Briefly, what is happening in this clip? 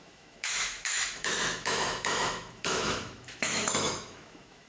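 Hard, sharp knocks struck in quick runs: a few single blows.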